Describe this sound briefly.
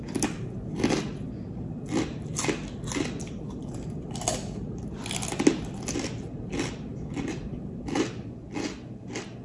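Close-miked chewing of crunchy food: crisp fried pork skin crunched in many quick bites.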